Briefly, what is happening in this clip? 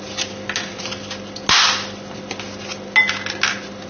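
Dry lasagne sheets being snapped by hand.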